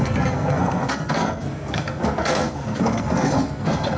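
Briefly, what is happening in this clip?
Kobelco excavator at work: its diesel engine runs steadily under a stream of irregular clanks, knocks and scrapes of metal against rock.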